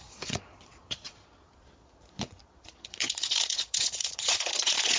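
A few light clicks of card handling, then from about three seconds in a foil Magic: The Gathering booster pack wrapper crinkling and tearing open.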